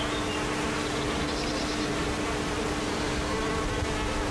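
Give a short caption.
Bees buzzing in a steady, even hum.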